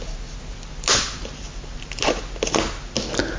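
A cardboard steelbook fullslip is opened by hand, with a sharp snap at the start and another just over half a second in, then a few lighter clicks and rustles of card.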